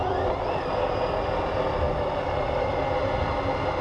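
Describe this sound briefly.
Motorcycle engine running under way.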